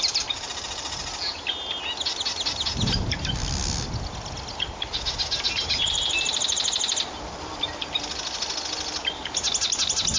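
Songbirds singing: a run of high, rapid trilled phrases, each about a second long and repeated with short pauses between them. There is a brief low rumble about two and a half seconds in.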